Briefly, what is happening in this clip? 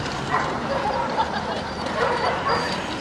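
Indistinct chatter of people around an outdoor show ring, with dogs barking now and then.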